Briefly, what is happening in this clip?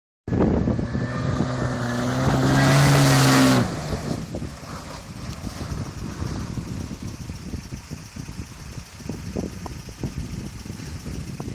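Toyota FJ Cruiser's 4.0 L V6 engine revving hard on a dirt track, rising and falling in pitch.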